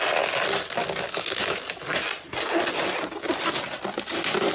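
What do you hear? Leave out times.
Latex twisting balloons rubbing, crinkling and squeaking as they are handled, twisted and tied into a balloon cow.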